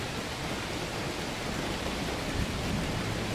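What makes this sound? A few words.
thunderstorm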